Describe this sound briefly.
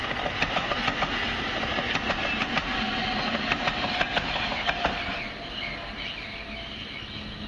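NJ Transit commuter train of double-deck multilevel coaches passing at speed, its wheels clicking rapidly over the rail joints.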